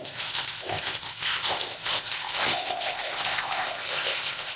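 Plastic packaging crinkling and rustling as the plastic wrap on a new skateboard and the black plastic bag around it are handled and pulled at, with one sharper crackle a little past halfway.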